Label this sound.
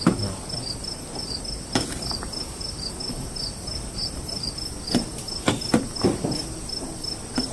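insects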